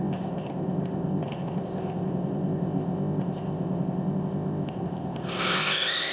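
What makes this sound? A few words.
electric polisher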